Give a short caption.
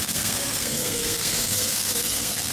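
Thick Akita beef steak sizzling in its juices on a hot teppanyaki griddle, a steady searing hiss that swells louder a few times.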